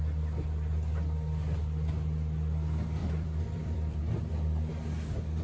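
Fishing boat's outboard motor running steadily at cruising speed, a loud even drone, with water rushing past the hull as the boat moves.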